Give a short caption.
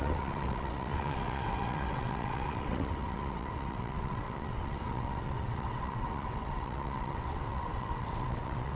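SMRT C751B metro train running between stations, heard from inside the car: a steady rumble of wheels on rail.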